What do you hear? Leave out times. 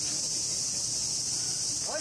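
A steady, high-pitched chorus of summer cicadas.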